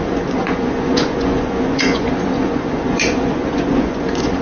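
Crab shell being picked apart by hand, giving a handful of faint sharp clicks and crackles spaced a second or so apart, over a faint steady hum.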